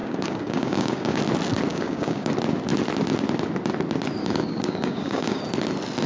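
Many fireworks and firecrackers going off at once across a city: a dense, continuous mass of distant bangs and crackling, with sharper nearer pops on top. From about two-thirds of the way in, several high whistles glide slowly down in pitch.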